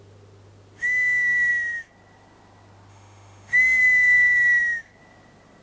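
Two long, high whistle notes blown about two and a half seconds apart, each lasting about a second. Each holds one steady pitch with breathy air noise and dips slightly as it ends.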